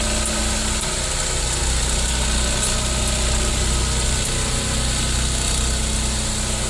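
Steady low engine hum, as of an engine idling, heard from inside a truck cab, with a few faint clicks.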